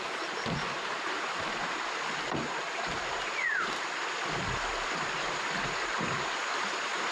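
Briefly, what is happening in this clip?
Steady rushing of a flowing stream.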